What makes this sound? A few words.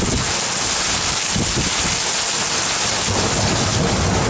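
thunderstorm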